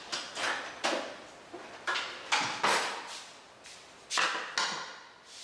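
Kitchen items being handled on a counter: a quick string of knocks, clacks and swishes about every half second, with two sharp clicks near the end.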